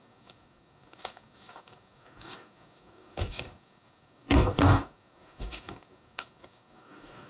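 Hand-held snap-setting pliers squeezing a metal press stud onto a leather strap, giving two loud sharp clicks in quick succession a little past halfway. Lighter clicks and taps of the small metal parts and the tool come before and after.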